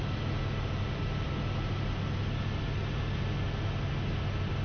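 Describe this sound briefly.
Helicopter in flight heard from inside the cockpit: a loud, steady drone from the rotor and engine, with a thin, level whine above it.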